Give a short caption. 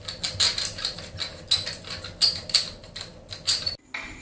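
Large wooden pepper mill grinding peppercorns: a quick, uneven run of dry crunching clicks as it is twisted.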